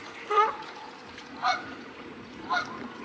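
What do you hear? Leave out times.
Canada goose honking.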